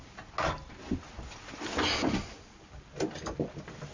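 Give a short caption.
Scattered clicks, taps and scrapes of hands handling the metal parts of a Mamod-parts model V8 steam engine.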